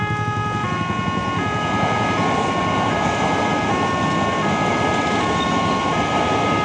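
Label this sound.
level-crossing alarm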